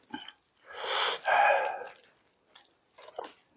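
Eating sounds: soft chewing and small wet mouth clicks, with one loud breathy rush lasting about a second, starting about half a second in.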